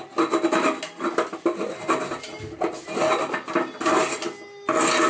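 3D-printed PLA lamp shade being turned on its printed plastic threads against the light fitting: irregular scraping and clicking of plastic on plastic, with the loudest rasps about three and a half and four and a half seconds in.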